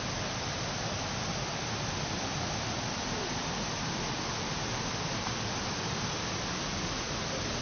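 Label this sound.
waterfall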